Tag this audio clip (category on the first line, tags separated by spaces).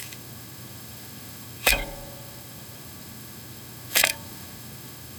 Sound effects > Other mechanisms, engines, machines
Gun Pistol Firearm Weapon